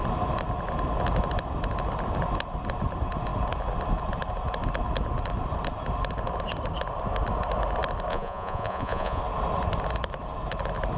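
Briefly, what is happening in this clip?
Wind rushing over the microphone of an action camera on a moving road bicycle, loud and steady, mixed with road noise from the tyres and scattered small clicks and rattles from road vibration.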